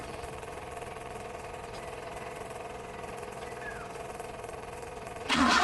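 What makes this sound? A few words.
engine starting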